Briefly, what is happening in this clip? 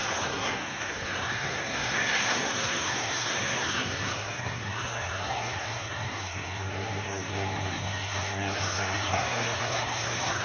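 Several 1/8-scale electric RC truggies racing on a dirt track: brushless motors and drivetrains whining up and down in pitch as they accelerate and brake, with tyres scrabbling on dirt.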